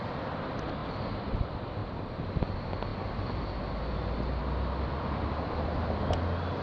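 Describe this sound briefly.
Road traffic: cars passing close by over a steady low engine hum.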